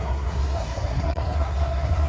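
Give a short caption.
Diesel-electric freight locomotives (GE AC44C6M, EMD SD70ACe and GE ES44AC) passing close by, a heavy steady engine rumble with a constant tone above it.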